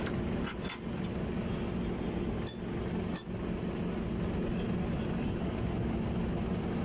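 Steady low machine hum from the forklift lifting a reach truck's battery out on a sling, with a few sharp metallic clinks about a half, two and a half and three seconds in.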